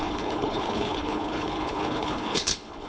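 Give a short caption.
Wire-feed (MIG) welder laying down tack welds on steel.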